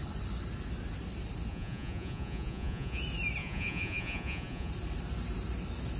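Steady high-pitched chorus of insects in the background, with one short warbling chirp about halfway through and a low rumble underneath.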